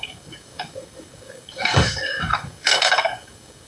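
A few faint scattered ticks, a short rustle about two seconds in, then a quick cluster of sharp clicks about three seconds in.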